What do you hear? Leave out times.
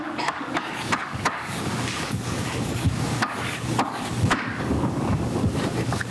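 Chalk tapping and scraping on a blackboard while writing.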